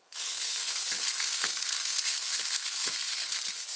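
Thin plastic carry bag crinkling and rustling as hands handle and open it, starting suddenly about a third of a second in, with a few soft thumps.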